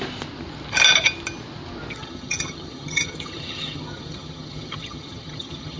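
A fork clinks sharply against a china plate about a second in, ringing briefly. A few lighter taps and scrapes of the fork on the plate follow.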